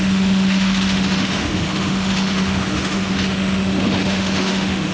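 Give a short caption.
Factory machinery running with a steady low hum over a noisy hiss, with a few sharp knocks.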